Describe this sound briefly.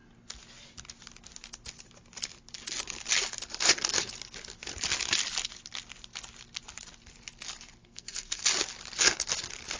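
Foil trading-card pack wrappers of 2015-16 Panini Prizm basketball being torn open and crinkled, in irregular bursts through the whole stretch, with a faint steady low hum underneath.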